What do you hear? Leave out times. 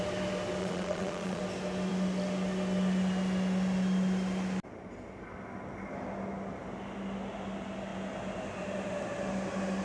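Metro train pulling into an underground station: steady running noise with a strong hum and an electric motor whine that falls in pitch as the train slows.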